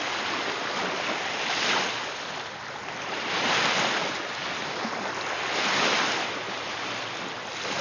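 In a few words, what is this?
waves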